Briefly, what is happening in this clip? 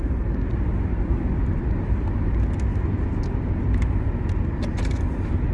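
Steady low rumble of a car heard from inside the cabin.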